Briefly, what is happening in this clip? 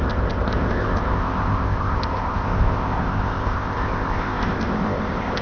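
City road traffic heard from a bicycle: a steady noise of passing cars.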